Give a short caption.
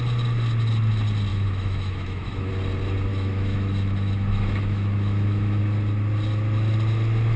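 Subaru Impreza WRX STI's turbocharged flat-four engine heard from inside the cabin, running at part throttle.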